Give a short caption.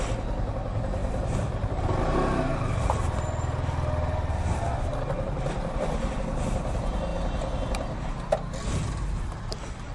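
Yamaha R15 V4's 155 cc single-cylinder engine idling steadily as the bike is eased out of a parking spot, a low, even running sound with a few small clicks.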